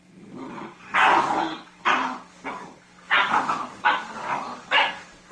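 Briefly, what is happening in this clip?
Great Dane puppies growling and giving short barks as they play-fight.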